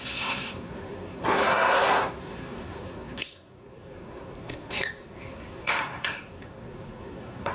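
Rustling of plastic packaging as a Zippo lighter is taken out of its display box, then about five sharp metal clicks and clinks, spread over the second half, as the lighter's lid is opened and its insert pulled from the metal case.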